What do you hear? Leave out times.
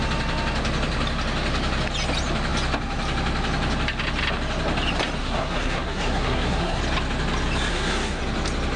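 Delivery truck's engine running steadily at idle.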